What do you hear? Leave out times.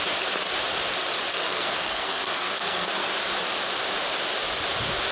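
Tall meadow grass rustling steadily, a soft even hiss with a few faint ticks.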